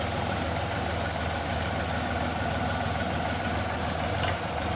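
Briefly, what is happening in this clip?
Long-tail boat engine running steadily at the stern, its propeller churning the water.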